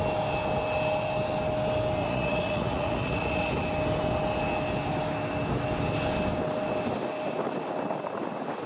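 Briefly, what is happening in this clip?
Jet airliner engines running, a steady whine of several held tones over a broad rush of noise.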